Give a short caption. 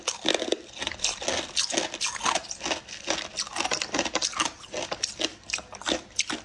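Hard clear ice cubes being bitten and chewed: a dense, continuous run of sharp crunches.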